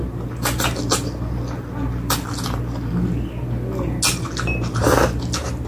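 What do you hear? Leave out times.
Close-up eating sounds of palabok noodles and fried calamares: chewing and biting, with scattered sharp clicks.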